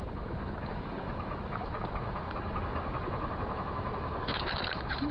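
Steady wind and sea noise on the microphone. Near the end comes a brief cluster of close clicks and crackles as the fishing line and tackle are handled.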